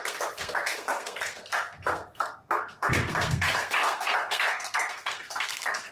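Audience clapping, a dense run of hand claps.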